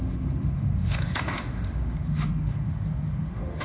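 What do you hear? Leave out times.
Light clicks and taps of metal parts being handled and adjusted on a labeling machine's label box, over a steady low hum.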